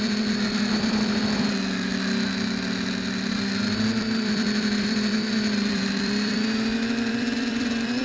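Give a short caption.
TBS Discovery-clone quadcopter's brushless motors and propellers buzzing steadily, heard close up through the onboard camera's microphone.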